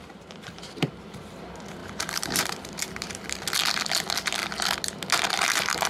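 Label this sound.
card wrapper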